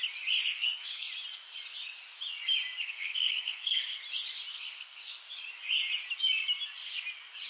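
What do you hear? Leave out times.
Birds chirping: a continuous run of short, quick, overlapping chirps from several birds.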